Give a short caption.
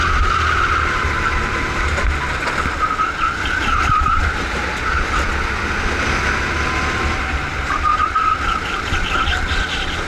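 Go-kart engine heard from onboard, its note rising along the straights and dropping into the corners, over and over through a lap.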